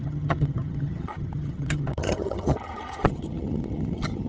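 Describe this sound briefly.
Light clicks and scrapes of a steel screwdriver working against an antique wooden cigar box, with a few knocks of the box and its parts being handled.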